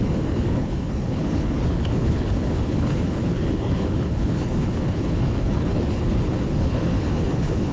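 Motorcycle under way, heard from the pillion seat: steady wind buffeting on the microphone over engine and road noise.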